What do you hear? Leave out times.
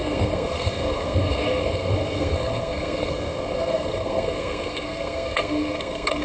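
Underwater hockey heard through a submerged camera.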